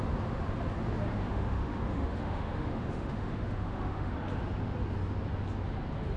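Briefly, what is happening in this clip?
Busy downtown street ambience: a steady rumble of traffic with a low engine hum, mixed with indistinct voices of passers-by.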